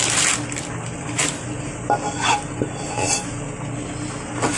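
A utensil scraping and clinking against a pot as thick turnip-cake batter is scooped out into a lined pan, with a sharp knock about one and a half seconds in and a short ringing clink soon after.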